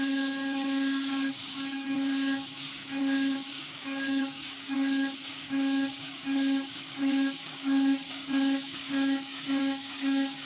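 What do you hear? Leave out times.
PrintNC Pro CNC router spindle milling 6061 aluminium plate: a steady high cutting whine over the hiss of the mist coolant nozzle.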